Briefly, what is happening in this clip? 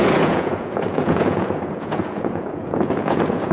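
New Year's Eve fireworks and firecrackers going off all around: a continuous crackle of many distant bangs.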